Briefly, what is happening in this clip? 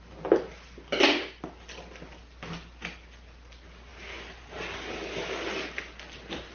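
A large cardboard box being opened and its packed contents pulled out: cardboard scraping, sliding and rustling, with many scattered sharp knocks and taps.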